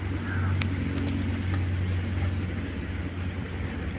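Steady low hum of an idling engine, with a few faint bird chirps near the start.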